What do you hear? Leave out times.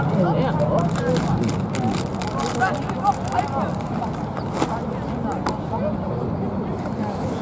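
Scattered shouts and calls from players and sideline spectators at an outdoor junior rugby league game, coming in short bursts rather than steady talk.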